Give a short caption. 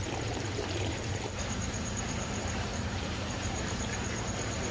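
Steady trickle and splash of water in an aerated koi pond, over a low steady hum.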